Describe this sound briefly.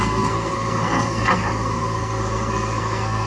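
JCB 3DX backhoe loader's diesel engine running steadily while it digs, with bursts of clattering and scraping as the bucket works the stony soil.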